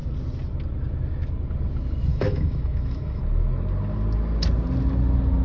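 Car driving, heard from inside the cabin: a steady low rumble of engine and tyres, with a sharp knock about halfway through and another a little later. The rumble grows louder toward the end.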